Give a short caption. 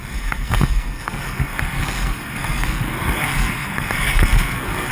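Skis sliding and scraping over snow on a steep, bumpy slope, with wind buffeting the skier's own camera microphone as a low rumble and scattered sharp knocks.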